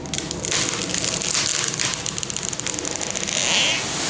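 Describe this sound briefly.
A tall tree being felled and falling.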